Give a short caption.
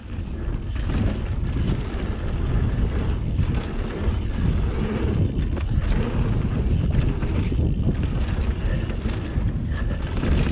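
Mountain bike riding fast down a dirt trail: wind rushing over the microphone, tyres rolling on packed dirt and gravel, and the bike rattling and knocking over bumps.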